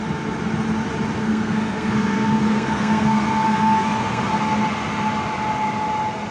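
Koleje Dolnośląskie electric multiple unit moving slowly past along the platform, its traction equipment giving a steady hum and whine over the running noise, which swells to a peak about halfway and then eases off.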